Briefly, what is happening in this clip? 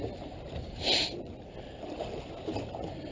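Water lapping and gurgling against the hull of a drifting fishing boat, a low uneven rumble.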